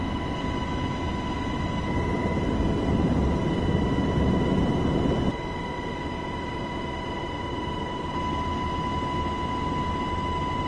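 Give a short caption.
Cabin noise inside a Black Hawk helicopter in flight: a steady, loud rush of rotor and engine noise with a high, constant whine. The sound shifts abruptly in level and tone several times.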